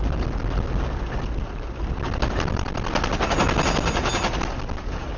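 Car driving on a gravel road: steady tyre and road noise with a rapid, irregular clatter of gravel hitting the car's underside, thickest in the middle.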